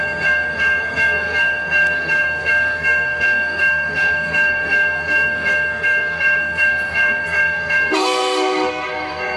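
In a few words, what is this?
train crossing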